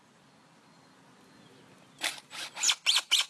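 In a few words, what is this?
power drill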